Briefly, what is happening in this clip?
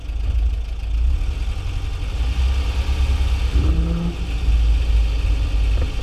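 Vintage Volkswagen Beetle's air-cooled flat-four engine running as the car drives, heard from inside the cabin.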